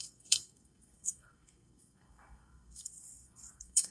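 Light plastic clicks and handling noise as a nail-drill bit is taken from its clear plastic bit holder: a few sharp clicks, one about half a second in and one just after a second, soft rustling in the second half, and another click at the very end.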